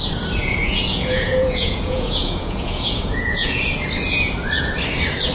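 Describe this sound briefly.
Birds chirping.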